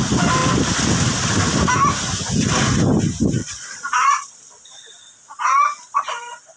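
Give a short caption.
Chickens clucking in short, repeated calls.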